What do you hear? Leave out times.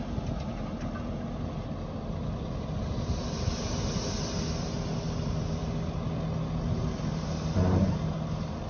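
Heavy diesel engines of dump trucks and a bulldozer running at an earthmoving site, their pitch shifting as they move.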